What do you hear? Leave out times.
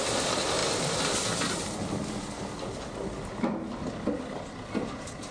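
Heavy machinery engine running with a few knocks and clatters.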